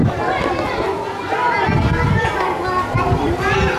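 A group of young children's voices chattering and calling out in the background.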